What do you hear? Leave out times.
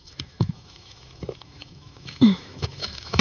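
Hands and a stick digging in moist soil around ginger rhizomes: quiet, irregular crunching and scraping of earth, with scattered sharp clicks.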